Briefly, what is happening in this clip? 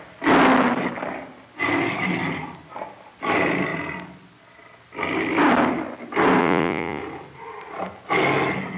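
Lions vocalising. First comes a continuous low growling.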